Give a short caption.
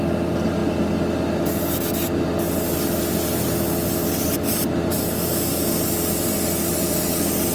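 A steady hiss with a constant low hum underneath, even in level throughout, with no separate strokes or knocks.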